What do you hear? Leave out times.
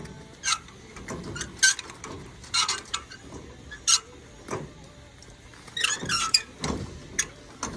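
Irregular metal clinks, rattles and scrapes of trailer safety chains and hitch hardware being handled, over a low steady rumble from the idling pickup truck.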